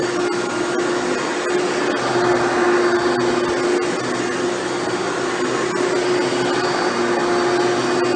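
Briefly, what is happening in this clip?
Hoover Elite upright vacuum cleaner running on carpet, its motor freshly rebuilt with new bearings, giving a steady hum under a whine.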